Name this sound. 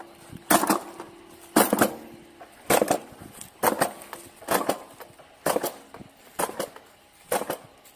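jab planter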